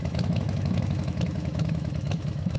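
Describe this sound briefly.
Engine running at a steady idle: a low, even sound made of fast firing pulses, with no revving.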